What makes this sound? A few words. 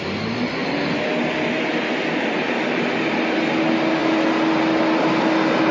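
engine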